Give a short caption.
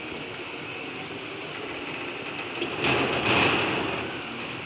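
Automatic swing gate closing.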